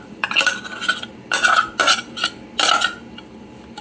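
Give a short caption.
Metal spoon scraping and knocking tuna out of a tin can into a glass bowl: a rapid string of clinks and scrapes with a ringing metallic note.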